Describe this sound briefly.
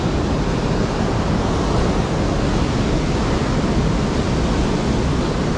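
Ocean surf breaking on a boulder shoreline: a steady, continuous rush of waves, with wind buffeting the microphone.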